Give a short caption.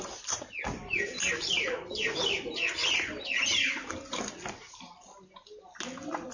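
A bird calling.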